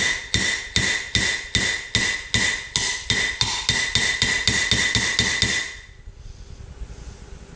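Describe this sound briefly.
Hammer blows on a bearing race driver, driving the outer wheel-bearing race into a Ford F150 wheel hub.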